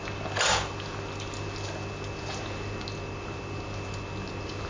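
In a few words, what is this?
grill basket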